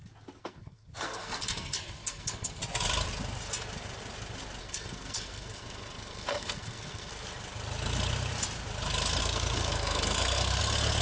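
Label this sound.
tractor engine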